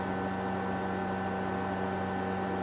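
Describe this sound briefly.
Steady electrical mains hum.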